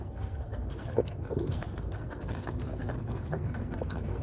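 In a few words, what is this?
outdoor ambience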